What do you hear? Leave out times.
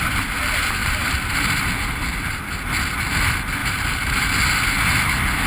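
Steady wind noise on the microphone over small waves washing across a shallow rocky reef.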